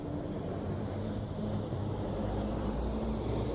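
Low, steady rumble of display jets flying overhead, growing a little louder and deeper about halfway through.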